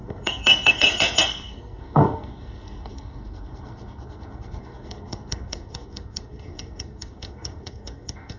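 Stainless steel mesh sieve knocked against a glass mixing bowl while flour is sifted: a quick run of about eight sharp, ringing clinks about half a second in, a single dull knock, then faint, steady ticking as the sieve is shaken and tapped.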